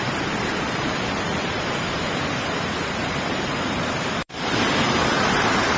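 Steady rushing noise with no distinct events. It cuts out for an instant about four and a half seconds in, then resumes slightly brighter.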